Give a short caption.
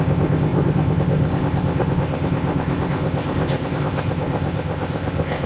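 Steady low hum, even throughout, with a couple of faint light ticks.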